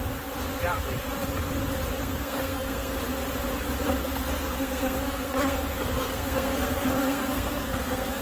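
Steady buzzing hum of a large number of honey bees flying around opened hives, with a brief knock about five and a half seconds in.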